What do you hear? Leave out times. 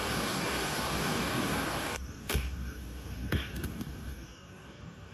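Small waves washing onto a sandy beach.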